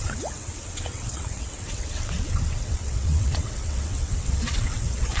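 Topwater lure being worked across calm water, giving a few faint, short water blips and gurgles, with a slightly stronger one near the end, over a low steady rumble.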